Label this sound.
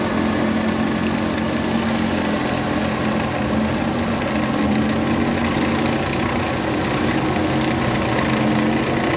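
tank engine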